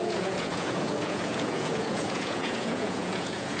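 Steady background noise of a large hall in a pause between spoken words, with no distinct event standing out.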